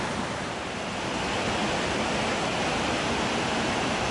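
Fast-flowing river rushing through white water: a steady, loud rush of water that grows a little brighter after about a second and a half.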